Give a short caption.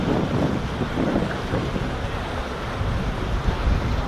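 Wind buffeting the microphone over waves and the rushing wash of outboard-powered boats running past through choppy water.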